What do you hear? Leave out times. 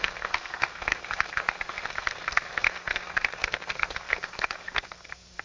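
Audience applauding.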